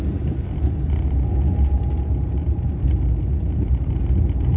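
Car driving on an unpaved, rutted road, heard from inside the cabin: a steady low rumble of engine and tyres.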